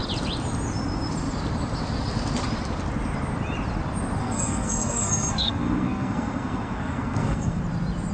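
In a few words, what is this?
bird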